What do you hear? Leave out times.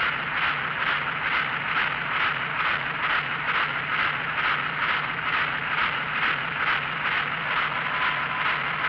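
Deutz D 100 06 tractor's air-cooled six-cylinder diesel idling, heard from inside the cab.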